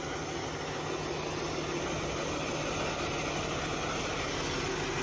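Diesel semi-truck engine idling, a steady low hum that grows gradually louder.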